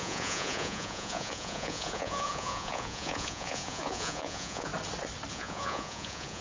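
Cameroon sheep pulling at and chewing dry hay close to the microphone: irregular crisp crunches and rustles, several a second.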